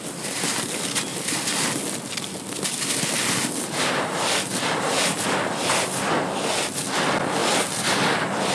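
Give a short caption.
Bare hands digging into, scooping and squeezing loose gritty cement powder and crumbled cement: a continuous dense crunching and rustling full of small crackles.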